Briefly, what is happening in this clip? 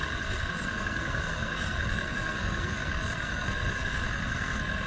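Steady outdoor ambience: a constant high drone with a low rumble underneath, with no distinct events.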